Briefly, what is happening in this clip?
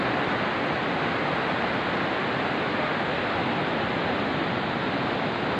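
Steady, even wash of ocean surf breaking on a beach, with no separate hoofbeats standing out.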